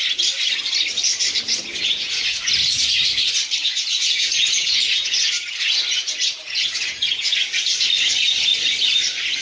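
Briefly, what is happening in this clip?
A colony of lovebirds chirping continuously: dense, overlapping, high-pitched chatter that thins briefly a couple of times.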